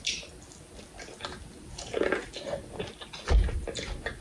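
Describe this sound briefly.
Close-miked chewing and biting on boiled corn on the cob, with small wet mouth clicks.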